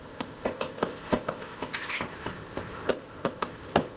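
Chalk on a chalkboard: quick, irregular taps and short scratches as Korean characters are written stroke by stroke, with a brief longer scrape about two seconds in.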